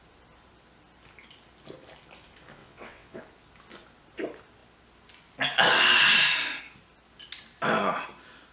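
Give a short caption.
Drinking from a can of carbonated soft drink.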